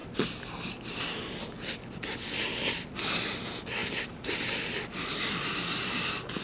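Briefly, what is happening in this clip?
A person slurping and chewing Chapagetti black-bean instant noodles: a run of irregular wet slurps, smacks and sniffs through the nose.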